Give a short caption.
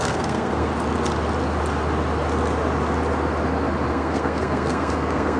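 Steady cabin noise of an Airbus A321 in flight: a constant rush of air with a low drone underneath, and a few faint light clicks.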